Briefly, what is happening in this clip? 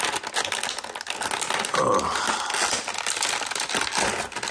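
Plastic action-figure packaging being handled, a dense run of clicks, snaps and crinkles as the figure is worked loose from its tray.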